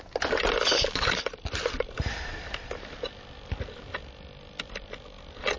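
Close handling noise from hands working at the RC car's wiring and connectors beside the on-board camera, likely sorting out an electrical fault: a loud burst of rustling and scraping about half a second in, then scattered small clicks.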